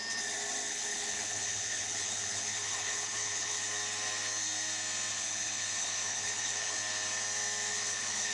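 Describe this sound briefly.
Milwaukee M18 FUEL 9-inch cordless brushless cut-off saw spinning up with a rising whine and cutting through a rusty steel T-post with its steel-cutting blade, a loud, steady high whine with grinding noise.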